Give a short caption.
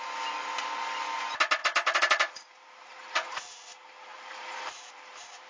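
MIG welder stitch-welding a sheet-steel cab corner patch panel in short crackling bursts, alternating with an angle grinder and flap disc grinding down the welds.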